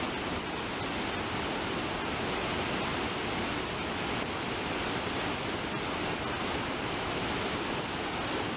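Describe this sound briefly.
Mekong River falls and rapids, white water pouring over rock ledges: a steady, loud rushing of water.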